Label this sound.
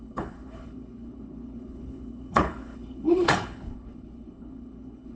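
knife chopping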